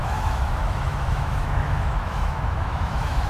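Wind buffeting the microphone in an uneven low rumble, with the faint buzz of a small brushed-motor hexacopter flying some distance off.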